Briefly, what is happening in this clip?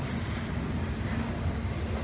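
Double-stack intermodal freight train's well cars rolling past at speed: a steady, loud rumble of steel wheels on the rails.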